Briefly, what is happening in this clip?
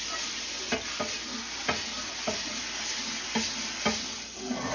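Stiff brush scrubbing a hot cast iron pan under running water, the water sizzling on the hot iron.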